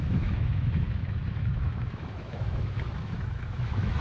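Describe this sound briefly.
Wind buffeting the microphone in a low, fluttering rumble, over the wash of shallow water around an inflatable dinghy's hull as it runs up onto a sandy beach.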